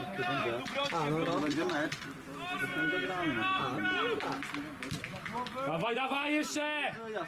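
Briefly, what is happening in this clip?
Several men's voices calling and talking over one another on a football pitch.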